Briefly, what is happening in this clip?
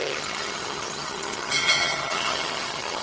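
Roadside traffic noise.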